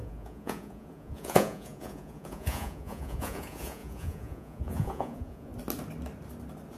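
Cardboard smartwatch boxes and their packaging inserts being handled on a table: light scattered clicks, taps and rustles, the sharpest about one and a half seconds in.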